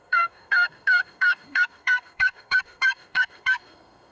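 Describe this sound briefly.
Friction turkey pot call (the Bama Hammer) worked with a wooden striker, imitating a hen turkey: a quick run of about a dozen two-note yelps.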